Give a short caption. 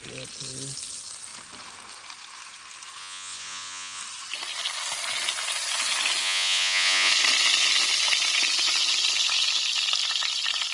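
Top sirloin steak searing in a hot cast-iron skillet, sizzling steadily.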